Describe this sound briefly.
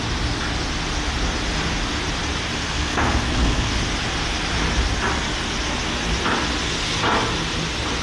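Ceccato Antares gantry car wash running, its rotating brushes and water spray scrubbing a car with a steady noise over a low hum, broken by a few brief louder thumps.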